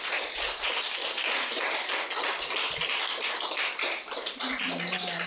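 Audience applauding: a dense patter of hand claps that thins out near the end, where a voice is briefly heard.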